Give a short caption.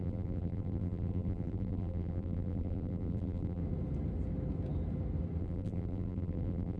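Jet airliner cabin noise in cruise: a steady low drone of engines and airflow with a faint constant hum.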